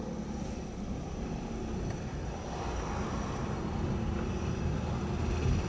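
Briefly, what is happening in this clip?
Car driving over a level crossing: low engine and road rumble building up steadily.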